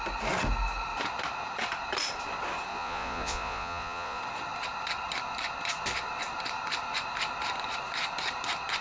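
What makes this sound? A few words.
cordless drill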